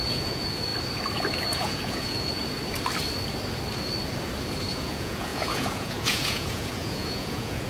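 Shallow muddy water trickling and splashing softly as someone shifts about while kneeling in it, with a louder splash about six seconds in. A steady high-pitched whine runs underneath.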